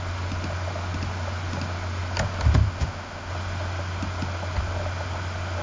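Steady low electrical hum and hiss from a computer recording microphone, with a few sharp clicks of a computer keyboard and mouse, mostly around the middle.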